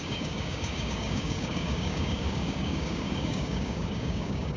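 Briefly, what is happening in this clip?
ÖBB electric multiple unit passing on the track: the rumble of its wheels on the rails grows louder as it approaches and stays at its loudest as it goes by, with a faint steady high whine above it.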